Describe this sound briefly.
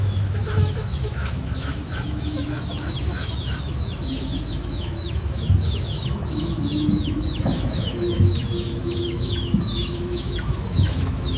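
Birds calling continuously.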